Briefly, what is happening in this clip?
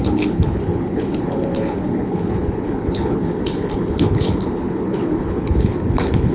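Plastic shrink-wrap on a paperback book crinkling as hands handle it, in short scattered crackles and clicks.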